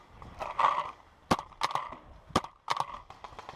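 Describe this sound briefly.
Paintball markers firing.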